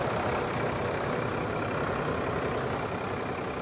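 Steady engine rumble with a noisy mechanical hiss, easing slightly near the end.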